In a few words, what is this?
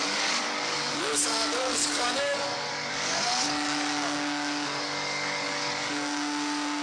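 car engine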